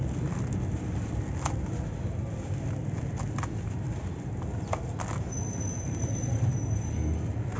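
Dry grey dirt crumbling and pouring through hands into a plastic basin, a soft grainy hiss with a few sharp crackling ticks, over a loud steady low mechanical rumble. A thin high whistle is heard for about two seconds near the end.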